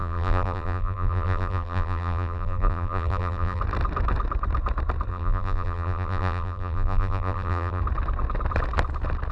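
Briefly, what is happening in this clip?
Small outrigger boat's engine running steadily under way, over the low rumble of strong wind on the microphone and waves washing past the hull.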